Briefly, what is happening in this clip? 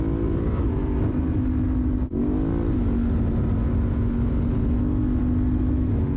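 Honda Transalp XL750's parallel-twin engine, breathing through a Mivv Dakar exhaust with Arrow decat pipe, under way off-road with the revs rising and falling continuously.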